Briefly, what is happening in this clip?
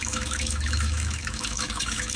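Tap running steadily into a sink, with small splashes and drips as a small pet bird bathes in the stream.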